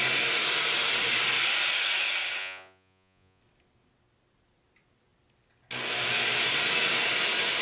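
Corded electric drill boring pilot holes through drywall for wall anchors. It runs steadily for about three and a half seconds, with a high motor whine that rises then drops. It stops, then starts again about three seconds later for the second hole.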